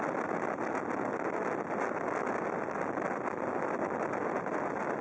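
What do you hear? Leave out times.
Passenger sleeper train running at speed, heard at a carriage window: a steady rush of air and wheel-on-rail noise with no change.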